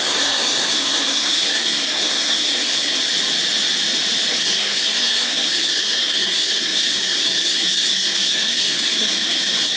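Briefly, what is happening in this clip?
Insects droning in a steady, high-pitched chorus without a break.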